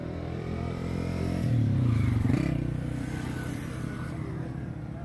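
A motor vehicle passing on the road: its engine grows louder to a peak about two and a half seconds in, the pitch bending as it goes by, then fades away.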